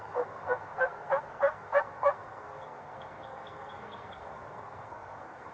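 A run of eight turkey yelps, about three a second, each louder than the last, stopping about two seconds in.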